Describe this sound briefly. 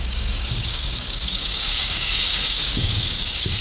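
Rainstick turned upright.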